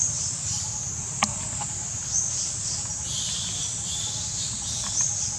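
Steady high-pitched drone of insects, with a few short chirps over it and a sharp click about a second in.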